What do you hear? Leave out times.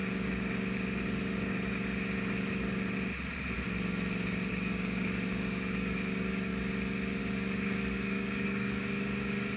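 Yamaha R1's inline-four engine running under way at a steady pitch.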